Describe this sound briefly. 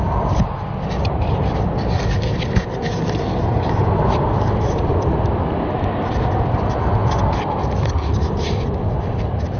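Hands working on an RC truck's wiring and battery connectors with tape: rustling, scraping and a scatter of small clicks over a steady low rumble.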